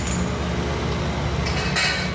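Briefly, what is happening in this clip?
Heavy construction machinery running steadily, with a few sharp metallic clanks and knocks scattered through.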